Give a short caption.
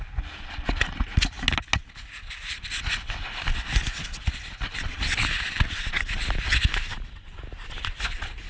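Footsteps crunching on packed snow, mixed with rubbing and knocking as the handheld action camera is handled and turned, giving a run of irregular sharp crunches and scrapes.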